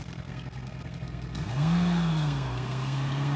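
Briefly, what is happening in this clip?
2020 Honda CB650R's inline-four engine pulling away on the road.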